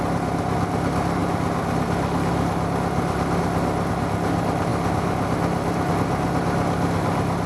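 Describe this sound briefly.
A light aircraft's piston engine and propeller running at low power as it taxis on the runway.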